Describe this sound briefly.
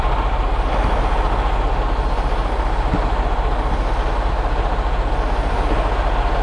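Semi-truck tractor's diesel engine idling steadily.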